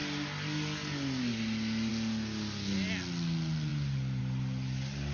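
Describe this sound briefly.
A Holden Commodore sedan's engine is held at steady high revs during a smoky tyre-spinning burnout.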